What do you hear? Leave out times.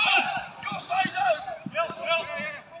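Shouting voices of players and spectators at a football match, calls coming in short bursts across the pitch, with a few faint thuds.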